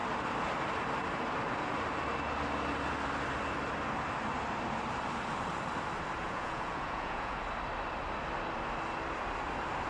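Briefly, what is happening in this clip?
Jet airliner taking off, its engine noise slowly fading as it climbs away.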